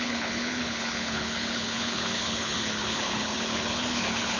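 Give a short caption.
John Deere Pro Stock pulling tractor's single-turbocharged diesel engine, loud and held at high, steady revs, with a thin high whistle over it.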